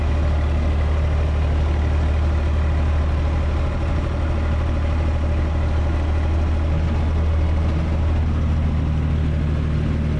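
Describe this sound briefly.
UTB 445 tractor's diesel engine running steadily, heard from inside its cab.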